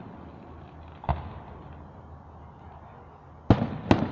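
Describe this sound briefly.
Aerial firework shells bursting.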